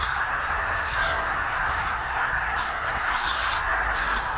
Gülper See, Germany - Abertausende Zugvögel
1000 zugvögel, gänse und kraniche, sammeln sich am gülper um anfang november nach süden/westen zu ziehen / thousands of cranes and geese (goose) meeting at a lake in late autumn / migliaia di gru e oche si raggruppano a un lago in autunno